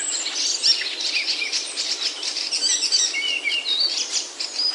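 Several birds chirping and singing, with many short whistled notes sliding up and down and overlapping.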